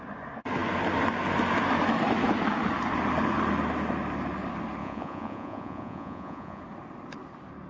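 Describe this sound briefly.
A Ferrari 488's engine fading as the car drives away.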